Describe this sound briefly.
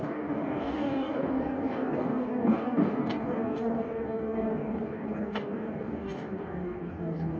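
Metro train slowing to a stop, heard from the driver's cab: the motor whine falls steadily in pitch and the running noise fades. Several sharp clicks and knocks sound over it.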